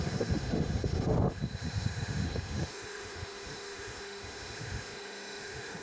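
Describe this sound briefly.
Wind buffeting the microphone in uneven gusts.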